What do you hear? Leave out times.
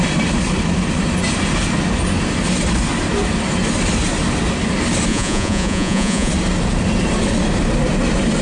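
Freight cars of a manifest train rolling steadily past, a continuous rumble with the wheels clicking irregularly over the rail joints.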